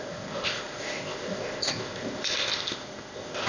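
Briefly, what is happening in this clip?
Handling noises on a homemade plywood dog feeder.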